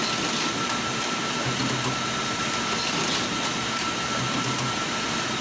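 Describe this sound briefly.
Bourg BST20 booklet maker with two collator towers running: a steady motor whine with irregular clicks and clacks of paper handling.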